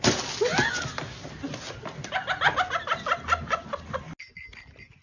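A sudden loud noise and a short cry near the start as a man falls, then loud laughter in quick ha-ha bursts, cut off abruptly about four seconds in.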